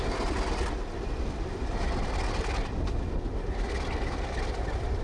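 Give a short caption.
A freight train hauled by ALCO diesel locomotives rolls past with a steady, loud low rumble and clattering wheels.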